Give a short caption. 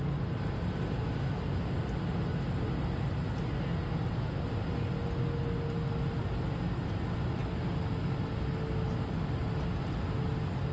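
Steady cabin noise inside an Airbus A220-300 in flight: the deep, even roar of its Pratt & Whitney PW1500G geared turbofan engines and the airflow over the fuselage, with a faint steady hum above it.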